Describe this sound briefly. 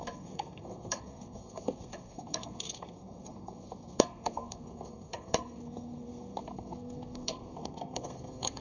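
Irregular light metallic clicks and clinks as small 10 mm bolts and a metal thermostat cover are handled and threaded in by hand on an engine.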